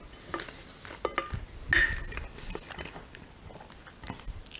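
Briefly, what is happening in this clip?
Black plastic spoon scraping and clinking on a ceramic plate while scooping up beet salad.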